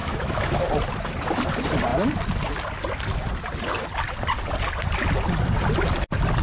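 Wind buffeting the microphone, with water lapping and trickling against the kayak's hull on choppy water; the sound cuts out for an instant near the end.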